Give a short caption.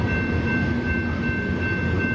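Freight train tank cars rolling steadily past over a grade crossing: a continuous rumble and clatter of steel wheels on the rails. A crossing bell rings steadily over it.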